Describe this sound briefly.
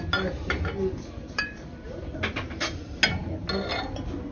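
Ceramic mugs clinking against one another and their metal display pegs as they are handled: a scattered series of short, sharp, ringing clinks, about nine in all.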